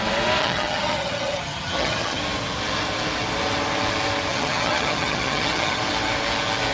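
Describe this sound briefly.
Six-rotor drone's electric motors and propellers humming in flight, the pitch of the hum drifting up and down as the motors change speed through the roll manoeuvres.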